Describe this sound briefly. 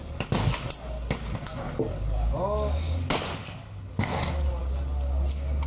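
Break-action shotguns firing at clay targets on a trap range.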